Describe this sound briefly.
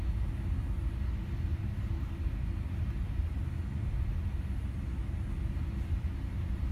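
Boeing 787-8 cabin sound while taxiing: a steady low rumble of the GE GEnx-1B engines at low taxi thrust and the aircraft rolling along the taxiway.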